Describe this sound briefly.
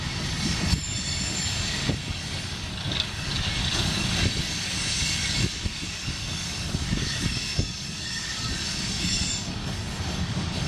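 Loaded CSX coal train's hopper cars rolling past close by, wheels clattering and rumbling over the rails. Steady high-pitched squealing comes from wheel flanges as the train takes the curve onto the westbound line.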